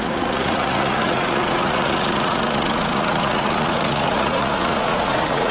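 Helicopter flying overhead, its turbine and rotor running steadily.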